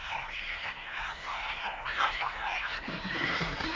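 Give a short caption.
A troop of baboons screaming and squealing as they squabble over food scraps: many short, overlapping calls that rise and fall in pitch.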